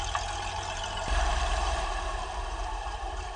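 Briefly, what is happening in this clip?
Single-engine Cessna floatplane's piston engine running at low power with the propeller turning as the plane taxis on the water.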